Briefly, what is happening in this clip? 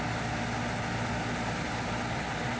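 Bizon combine harvester's diesel engine and machinery running steadily while harvesting peas.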